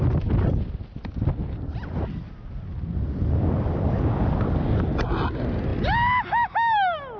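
Wingsuit BASE jump: the rush of freefall wind on the microphone cuts off sharply as the parachute opens, leaving quieter canopy flight with fabric rustles and knocks. About six seconds in comes a loud, high whooping yell in several falling 'woo-hoo' cries.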